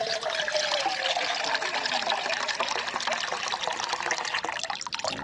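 Water gushing steadily for about six seconds and then stopping, with a faint tone under it that rises briefly and then slowly falls.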